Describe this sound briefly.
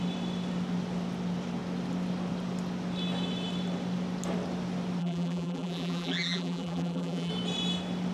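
Small birds chirping now and then, a few short high calls spread through, over a steady low hum.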